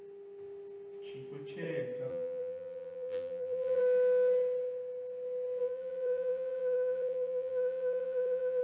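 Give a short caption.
Steady 400 Hz sine-wave test tone from a signal generator.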